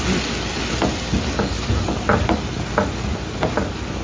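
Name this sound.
spatula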